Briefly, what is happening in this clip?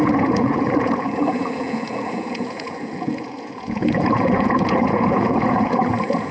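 Scuba diver breathing through a regulator underwater.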